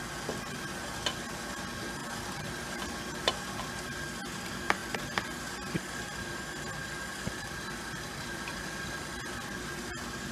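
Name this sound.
stand mixer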